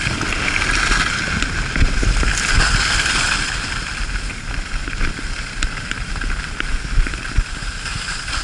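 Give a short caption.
Skis sliding and scraping over groomed piste snow through a run of turns, rising and falling in loudness with each turn.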